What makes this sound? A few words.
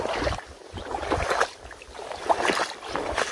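water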